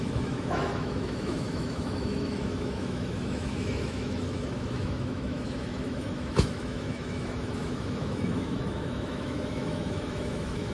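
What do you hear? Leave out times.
Kraft paper slitting and rewinding machine running.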